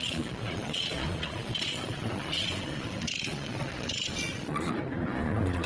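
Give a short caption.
Ratchet chain binder being cranked to tighten a tie-down chain on a truck deck.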